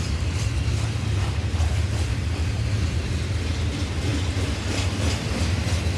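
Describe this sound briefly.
Double-stack intermodal well cars loaded with shipping containers rolling past at close range: a steady low rumble of steel wheels on rail with repeated clicking as the wheels pass over the rails.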